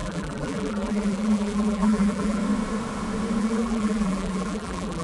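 Steady background noise of a football broadcast's stadium ambience: an even hiss with a low hum.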